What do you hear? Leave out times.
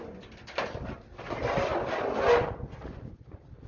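Sheet-metal dryer drum being handled and set back into the dryer cabinet.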